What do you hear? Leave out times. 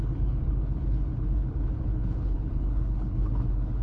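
Semi truck's diesel engine and road noise heard from inside the cab while the truck drives slowly: a steady low rumble.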